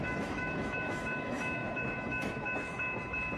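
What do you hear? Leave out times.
Excursion train rolling past, with cars clattering over the rails.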